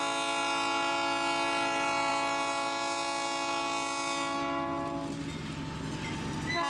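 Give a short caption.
Diesel locomotive approaching with its engine running steadily.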